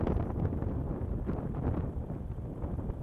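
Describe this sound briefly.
Wind buffeting the microphone outdoors: a loud, uneven low rumble.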